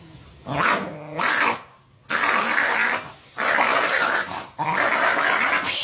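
A dog snarling and growling in about five harsh bursts, some over a second long, as it attacks its own front paw while guarding its food bowl.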